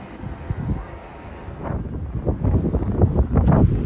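Wind buffeting the microphone over outdoor street ambience, with irregular low knocks that grow louder in the second half.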